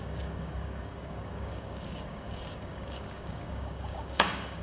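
Chef's knife slicing kernels off a cooked corn cob in faint scraping strokes, over a steady low hum. About four seconds in there is one sharp knock, the loudest sound, as the blade comes down onto the plastic tray.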